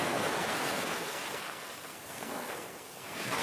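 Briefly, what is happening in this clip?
Sea waves breaking against a rocky outcrop and washing back.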